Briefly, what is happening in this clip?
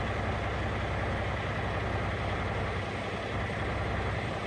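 Carrier Transicold XTC trailer refrigeration unit running steadily during its pretrip electrical-current test, with a steady machine drone.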